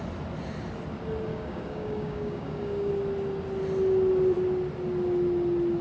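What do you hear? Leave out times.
Keikyu 600 series train's Toyo GTO-VVVF inverter and traction motors whining as the train brakes for a station.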